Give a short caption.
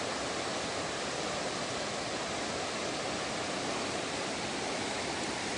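Steady rush of a river's water pouring over rocks and cascades, a constant even noise.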